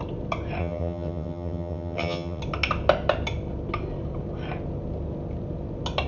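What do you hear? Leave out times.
Metal spoon clinking against a drinking glass while stirring and scooping, in irregular clusters of short, sharp clinks.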